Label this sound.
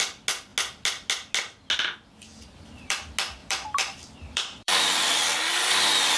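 angle grinder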